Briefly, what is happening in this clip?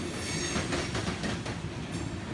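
Covered hopper cars of a freight train rolling past close by: a loud, steady rumble of steel wheels on rail with rapid clicking over rail joints and brief high wheel squeals now and then.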